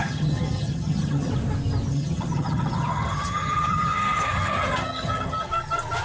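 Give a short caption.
Roosters calling.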